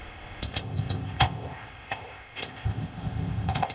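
A handful of faint, irregular clicks from someone working a computer, over low room noise; the loudest comes about one and a half seconds in.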